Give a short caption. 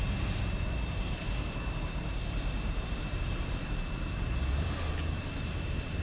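Diesel engines of a dump truck and the CAT 262C skid steer loading it, a steady low rumble that swells briefly a few times as the machine works, with a thin steady high whine over it.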